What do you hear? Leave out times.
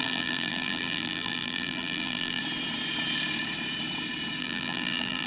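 A quadcopter's electric motors and propellers whine along with a simulated helicopter engine sound that the onboard MrRCSound V4.1 board plays through transducers mounted on a foam block.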